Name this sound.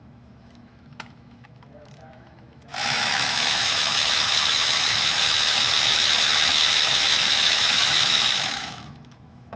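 cordless ratchet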